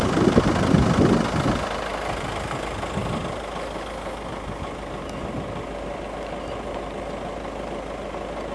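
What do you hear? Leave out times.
A motor vehicle engine running steadily.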